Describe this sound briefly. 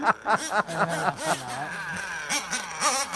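Wordless human voices laughing and moaning.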